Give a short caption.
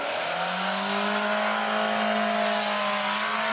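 Racing cars' engines running at high revs on the track, with a hissing rush of tyre and road noise.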